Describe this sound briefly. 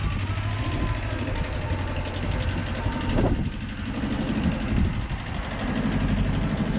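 Zen-Noh ZB6000 compact tractor's engine running steadily.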